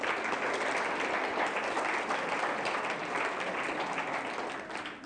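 Audience applauding: many hands clapping together, starting suddenly and dying away near the end.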